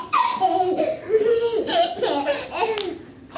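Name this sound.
toddler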